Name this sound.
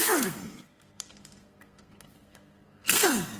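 power tool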